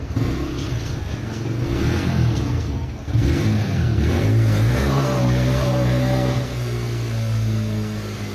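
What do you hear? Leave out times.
TVS Raider 125's single-cylinder engine idling, with the throttle blipped several times so the revs rise and fall back.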